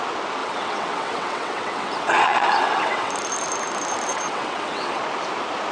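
Steady rush of water and wind at a river dam, with a sudden splash about two seconds in that fades within about half a second, as a hooked asp thrashes at the surface. A faint high-pitched whine follows about a second later.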